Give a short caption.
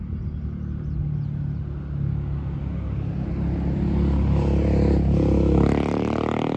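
Street traffic.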